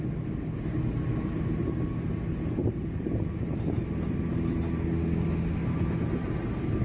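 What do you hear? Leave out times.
Car driving at road speed, heard from inside the cabin: a steady engine and road-noise rumble.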